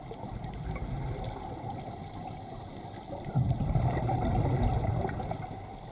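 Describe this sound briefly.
Scuba diver's regulator breathing heard underwater.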